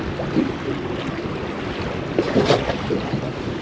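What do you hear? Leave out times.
Small boat on the water: a steady wash of water and wind.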